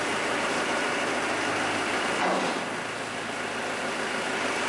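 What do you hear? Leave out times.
Forklift engine running steadily.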